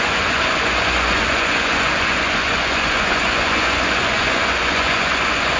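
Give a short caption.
Flowing water rippling and rushing steadily, a constant hiss of moving water with no change.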